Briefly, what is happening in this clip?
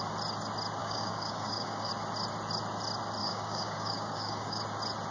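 Insects chirping in a steady, fast-pulsing chorus.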